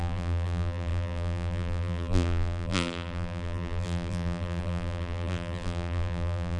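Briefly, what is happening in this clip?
Yanmar C30R-1 tracked mini dumper's diesel engine running as the machine pulls away.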